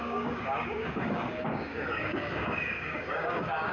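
Soundtrack of a 7D theatre show playing loud in the auditorium: a rattling ride-like sound with repeated knocks, and voices over it.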